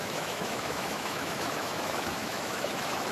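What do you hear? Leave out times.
Shallow mountain stream rushing and splashing over rocks, heard close to the water.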